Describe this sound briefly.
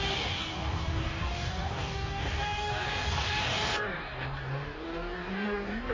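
Wltoys WL916 brushless RC speedboat running across the water, its motor whine gliding up and down in pitch with the throttle.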